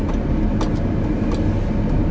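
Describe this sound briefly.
Car driving along a dirt road: a steady low engine and tyre rumble, with scattered light clicks and rattles throughout.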